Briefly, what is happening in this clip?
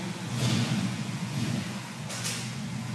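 Chevrolet 283 cubic-inch small-block V8 idling with a steady low rumble.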